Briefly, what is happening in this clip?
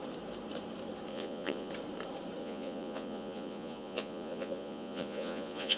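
A kitten's paws rustling and crinkling a paper sheet and tapping against a plastic litter tray.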